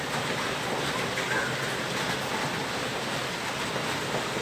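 A steady, even hiss of background noise, with no distinct events.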